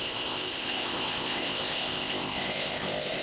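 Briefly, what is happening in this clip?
Simulated heavy rain drumming on a bare polycarbonate roof panel: a dense, steady, high-frequency drumming.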